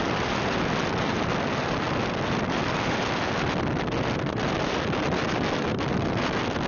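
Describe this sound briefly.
Strong wind blowing across the microphone: a loud, steady rush of noise with no let-up.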